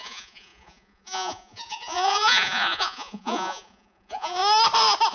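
Baby laughing in loud, high-pitched bouts of quick pulsing laughs, the two longest about one and a half and about four and a half seconds in.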